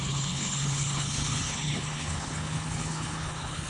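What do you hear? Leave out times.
Fire engine pumper driving slowly past.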